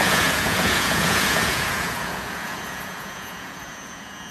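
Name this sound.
electric train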